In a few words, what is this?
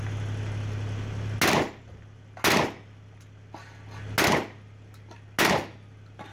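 shotgun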